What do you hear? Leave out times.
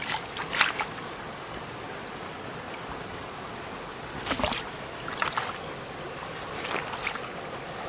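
Water running steadily in a stream.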